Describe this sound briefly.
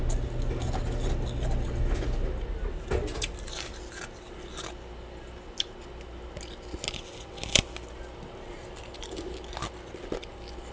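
Close-miked crunching and biting of chunks of freezer frost, scattered sharp crunches.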